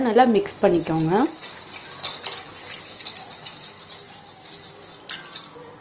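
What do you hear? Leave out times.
A hand stirring and rubbing ingredients around the bottom of a stainless steel mixing bowl: a soft, steady swishing.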